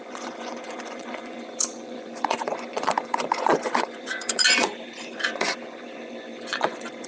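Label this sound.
ratchet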